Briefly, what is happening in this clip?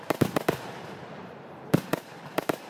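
Aerial fireworks going off in quick, irregular volleys of sharp bangs.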